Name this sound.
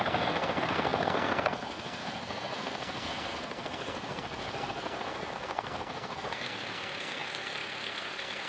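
helicopter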